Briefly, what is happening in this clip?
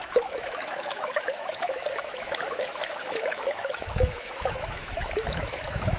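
Steady rush of flowing river water, with small ticks from a spinning reel being wound in on a small hooked fish.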